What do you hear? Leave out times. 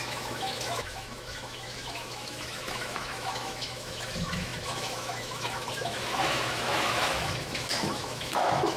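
Water trickling and splashing inside running aeroponic tower gardens.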